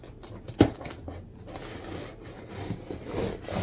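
Scissors cutting open a cardboard box: a sharp snip about a second in, then irregular scraping and rustling of cardboard and tape.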